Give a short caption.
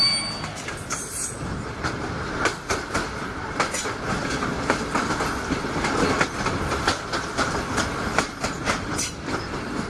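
Passenger train coach wheels running on rails, heard through an open window.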